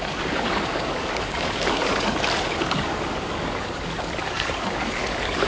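Small waves breaking and washing up a sandy beach: a steady rushing hiss of surf.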